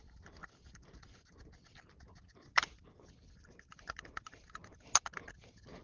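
Screwdriver turning the mounting screws of a light switch into a metal electrical box: soft scratching and small metal clicks, with two sharp metal clicks about two and a half and five seconds in.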